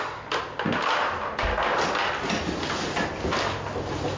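Handling noise as an EZ Shelf kit is unpacked: plastic shelf supports are set down, and paper and packaging rustle and scrape in a cardboard box, in a series of irregular scratches and knocks.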